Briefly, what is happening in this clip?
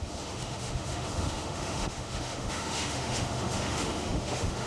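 TranzAlpine passenger train running at speed, heard from on board: a steady rumble and rattle with frequent short clicks and knocks, and wind on the microphone.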